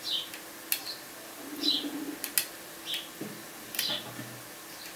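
Hook pick working the pins inside a TESA TE5 pin-tumbler cylinder under tension: scattered sharp metallic clicks, with repeated short high chirps throughout.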